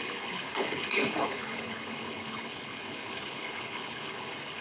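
Steady sizzling hiss of cooking on the stove, with two sharp metal clanks about a second in, the second ringing briefly, from a metal ladle knocking against cookware.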